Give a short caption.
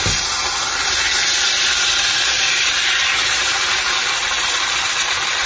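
Swai fish fillets sizzling as they fry in a cast-iron skillet.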